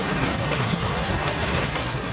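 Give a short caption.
Freight train's wagons rolling past in a steady rumble, with repeated clacks of the wheels over the rail joints.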